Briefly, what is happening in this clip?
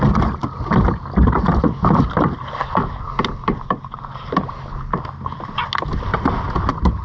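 Irregular knocks, taps and clatter of hands handling gear on a plastic sit-on-top fishing kayak, with a faint steady low hum underneath.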